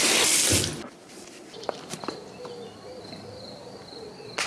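Tap water running in a loud steady hiss over a rugged phone held under a bathroom faucet, cutting off about a second in. Then a quiet outdoor stretch with a faint steady high tone, a few light ticks, and one sharp knock near the end.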